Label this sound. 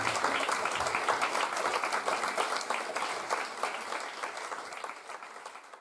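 applause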